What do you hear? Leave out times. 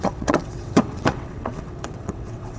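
Hand ratchet clicking in short, irregular runs of ticks as an 8 mm bolt is run down.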